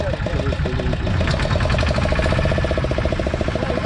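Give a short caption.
Fishing boat's engine idling with a steady, rapid chugging pulse.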